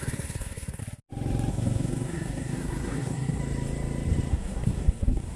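Small motorcycle engine idling with an even, fast putter, then after a brief break about a second in, the motorcycle running under way, louder, with a few knocks near the end.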